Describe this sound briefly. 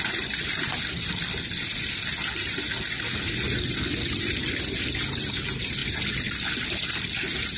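Steady rushing hiss, like running water, unchanging throughout, with a few faint soft knocks.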